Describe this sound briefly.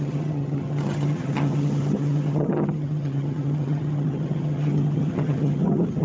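Fishing boat's engine running with a steady drone, with wind buffeting the microphone and several brief louder rushes of wind and water.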